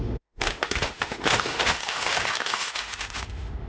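A short dead gap, then about three seconds of dense crinkling, crackling noise with many small clicks, fading out before the end.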